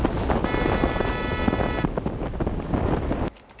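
Wind buffeting the microphone and road noise from a vehicle moving at highway speed, loud and rough, with a brief steady high whine for about a second near the start; the noise cuts off abruptly shortly before the end.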